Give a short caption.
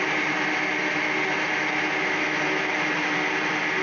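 Plastic recycling 'mother baby' extrusion line running steadily: a constant loud machine drone of motors and drives with a steady hum and a higher whine over it.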